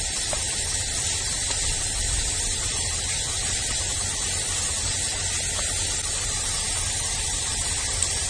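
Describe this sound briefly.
Steady hiss with a low, fluttering rumble of wind on the microphone.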